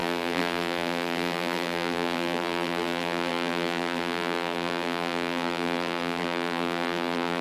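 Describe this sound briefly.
Steady rush of a fast-flowing river.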